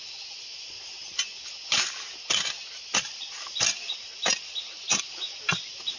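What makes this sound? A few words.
chopping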